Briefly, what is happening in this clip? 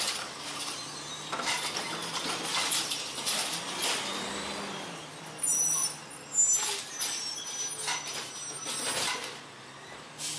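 Heil Rapid Rail automated side-loader garbage truck on a CCC LET2 chassis, its natural-gas engine running steadily while the automated arm clanks and bangs as it grips, lifts and empties carts into the hopper.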